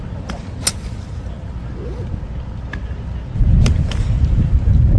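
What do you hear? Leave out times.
Golf clubs striking balls on a practice range.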